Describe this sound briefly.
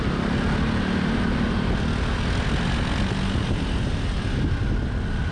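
Aprilia SR150 scooter's single-cylinder engine running under way, its pitch rising and falling in slow swells as the rider speeds up and eases off, over a steady rumble of road and traffic noise.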